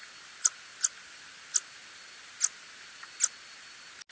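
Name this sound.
bat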